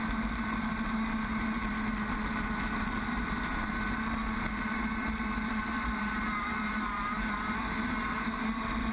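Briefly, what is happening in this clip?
RC crackerbox boat's motor running steadily at speed, heard from on board, its pitch wavering slightly, with the hiss of water spray over the hull.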